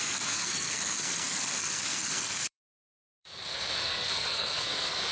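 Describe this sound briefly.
Swollen, muddy floodwater of a forest waterfall and stream rushing over rocks, a loud steady rush; the stream is in flood after days of heavy rain.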